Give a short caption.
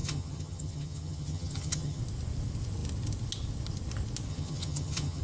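Wood fire burning in a fireplace: a steady low rumble with scattered, irregular crackles and spits.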